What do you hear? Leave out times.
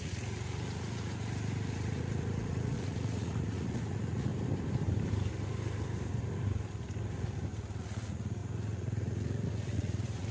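A vehicle engine running steadily with a low drone.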